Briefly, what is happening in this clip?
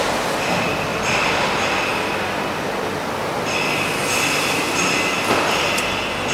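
Factory machinery on a harvester assembly line.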